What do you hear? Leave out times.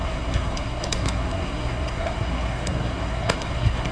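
Small scattered clicks and ticks of a steel Allen wrench working in a stripped truss rod nut, over a steady hum.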